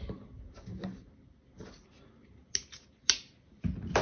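Folding pocket knives being handled: a few faint taps, then two sharp clicks near the three-second mark and a louder click with a knock just before the end.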